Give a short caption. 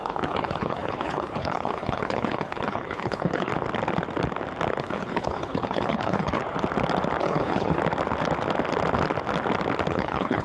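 Heavy rain pouring down steadily, with a dense patter of drops hitting close by.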